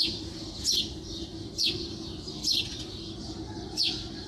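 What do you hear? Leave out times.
A bird calling.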